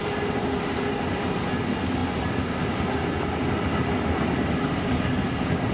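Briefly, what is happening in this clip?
Brightline passenger train, Siemens Charger diesel-electric locomotives at either end with coaches between, approaching and passing close by.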